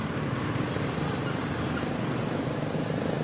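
An engine running steadily at idle, a low even hum with a fine regular pulse over a background hiss.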